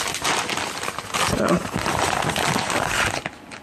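Crinkling packaging being handled as a clear plastic bag is drawn out of a paper Amazon mailer, with a quick run of rustles that stops about three and a half seconds in.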